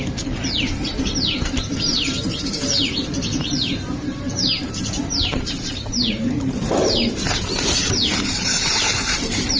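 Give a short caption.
Newborn puppies squeaking.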